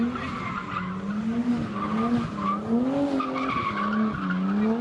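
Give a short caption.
Cars drifting.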